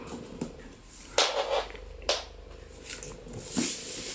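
Stiff outer packaging sleeve being handled and worked loose from its box: a short scrape about one and a half seconds in, a sharper one just after two seconds, and a brief high rustle near the end.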